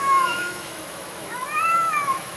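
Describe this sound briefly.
Domestic cat yowling in a standoff with another cat.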